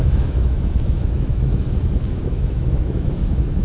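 Steady low rumble of a Falcon 9 first stage's nine Merlin engines in ascent, passing through Max-Q, as picked up by the rocket's onboard camera, with a few faint ticks.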